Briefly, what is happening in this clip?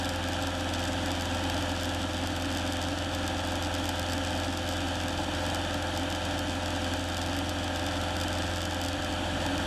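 Single-engine Cessna's piston engine and propeller running steadily in flight, heard from inside the cockpit as a loud, even hum with no change in pitch.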